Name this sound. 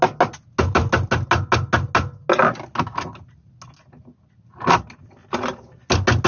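hammer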